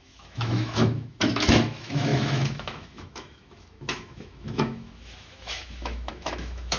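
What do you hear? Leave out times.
Sheet-metal toolbox being handled and carried: irregular knocks, clanks and rattles.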